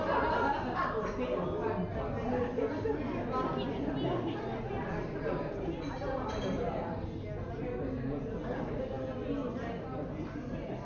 Happy customers in a busy cafe at lunchtime.
Worcestershire, England, United Kingdom, September 2022